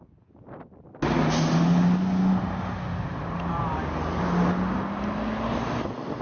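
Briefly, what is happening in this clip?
Street traffic.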